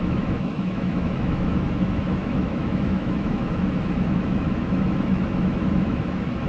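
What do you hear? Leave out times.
Car driving slowly with its engine running steadily, a low steady hum over even road and wind noise, as it tows a skier on a rope.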